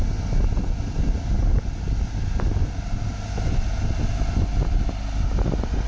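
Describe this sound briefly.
JCB tracked excavator's diesel engine running steadily under load as it digs and swings, with a few brief knocks.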